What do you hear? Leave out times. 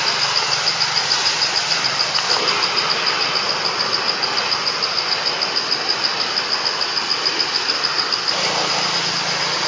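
Insects buzzing steadily in a high, finely pulsing drone.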